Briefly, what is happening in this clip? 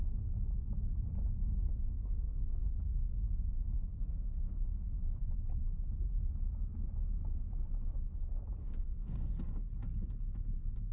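Car driving slowly on a gravel track, heard from inside the cabin: a steady low rumble of engine and tyres, with small stones ticking and popping under the tyres.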